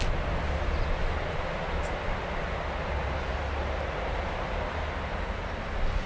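Steady low rumbling background noise with a faint hiss, and a couple of faint clicks.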